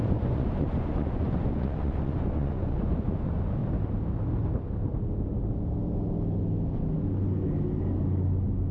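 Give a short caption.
A car driving at highway speed.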